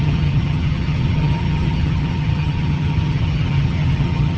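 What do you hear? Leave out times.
Steady flight-deck noise of an Airbus A320neo in the climb: a low rumble of airflow and engines.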